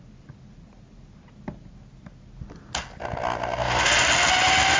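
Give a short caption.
Handheld electric drill boring a 1/4-inch hole through a wood bulkhead. After a few faint handling knocks.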